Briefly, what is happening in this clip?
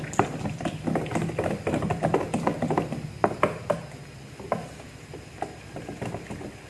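Wire whisk beating a thick mayonnaise-and-cream mixture in a plastic container.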